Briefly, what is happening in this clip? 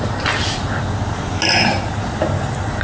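Sparkling rosé being poured from a bottle into a glass, faint.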